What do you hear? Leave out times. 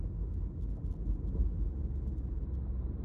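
Steady low rumble of tyre and engine noise heard inside a car cruising on a freeway.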